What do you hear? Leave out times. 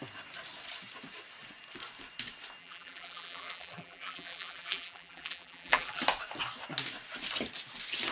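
A pit bull and a puppy play-fighting over a slipper. There is scuffling and many sharp clicks of claws on a hardwood floor, with a few short high whines.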